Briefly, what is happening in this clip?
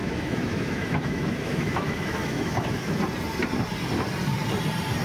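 Steam-hauled train running, a steady rumble with a faint high whine.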